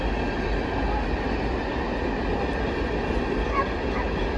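Ballast hopper cars of a freight train rolling past: a steady rumble of wheels on rail. A few brief high chirps come in near the end.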